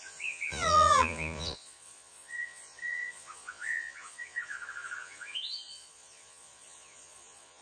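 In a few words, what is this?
bird calls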